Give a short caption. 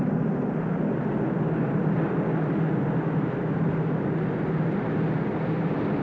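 Propeller airplane engine droning in flight, with abrupt cuts between shots.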